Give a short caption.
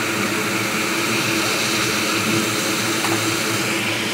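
Steady hiss of a hot air rework station blowing on a circuit board while a micro-BGA chip is heated to lift it off.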